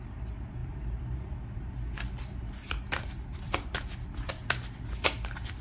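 Tarot deck being shuffled by hand, the cards slapping together in a run of quick, irregular clicks starting about two seconds in, over a low steady hum.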